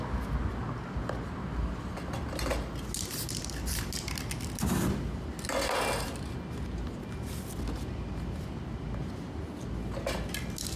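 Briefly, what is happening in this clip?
Aerosol spray-paint cans: several short hisses of spray and the clink of metal cans being handled, with paper sheets laid on and pressed against the painting.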